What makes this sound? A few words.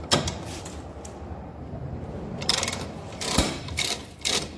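ratchet wrench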